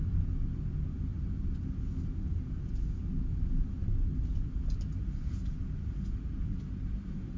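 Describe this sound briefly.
Car driving along at low speed, heard from inside the cabin: a steady low rumble of engine and road noise with a few faint clicks.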